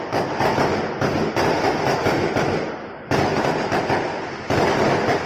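Fireworks going off in rapid succession: a run of sharp bangs and crackle, about three a second, with fresh, louder volleys starting about three seconds in and again near the end.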